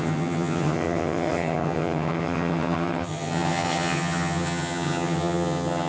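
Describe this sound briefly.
Race car engines climbing a mountain hill-climb course at full throttle, the pitch rising through each gear and dropping on the shifts and braking into the hairpins.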